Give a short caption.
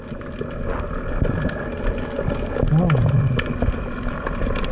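Underwater reef ambience heard through a camera housing: dense crackling clicks with low knocks and water swishes as the diver moves.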